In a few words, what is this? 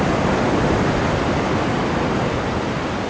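ocean surf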